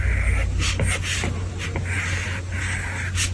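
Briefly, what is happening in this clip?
Apple Pencil tip scratching faintly across an iPad Pro's glass screen in short drawing strokes, with a few sharp taps as the tip meets the glass.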